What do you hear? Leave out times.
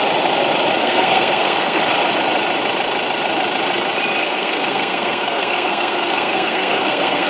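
Steady hum of distant motor traffic.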